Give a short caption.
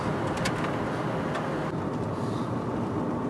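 Steady road and engine noise inside a moving car's cabin.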